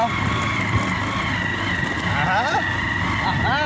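Motorcycle riding over a rough gravel road: a steady rush of engine, tyre and wind noise on the microphone, with snatches of a voice about halfway through and near the end.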